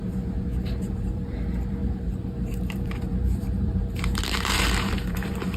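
A block of reformed gym chalk crushed between bare hands: a few light crackles, then a loud crumbling crunch about four and a half seconds in as it breaks apart into powder.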